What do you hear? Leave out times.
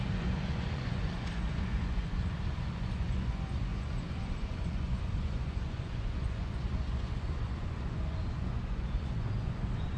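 Hydraulic excavator's diesel engine running steadily, a continuous low rumble.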